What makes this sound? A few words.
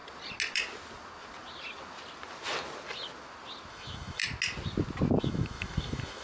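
clicker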